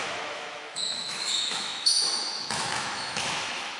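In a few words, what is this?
basketball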